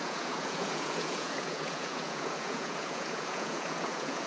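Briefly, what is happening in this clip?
Steady rushing of a small stream's flowing water.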